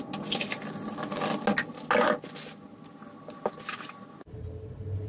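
Coffee being poured into a ceramic mug, with a sharp clink about one and a half seconds in and a short louder burst just after; a low hum comes in near the end.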